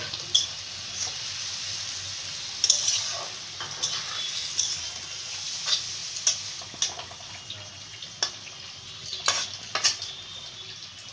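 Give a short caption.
Potato and drumstick curry sizzling in a pan as a spatula stirs it, with scattered sharp clinks and scrapes of the spatula against the pan.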